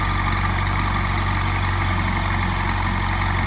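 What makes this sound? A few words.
car engine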